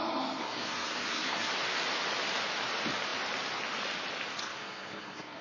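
Audience applauding, loudest at first and then dying away steadily.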